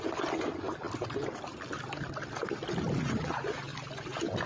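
Muddy water sloshing and trickling in a basin as a toy crocodile is swished and rubbed clean by hand, with irregular small splashes.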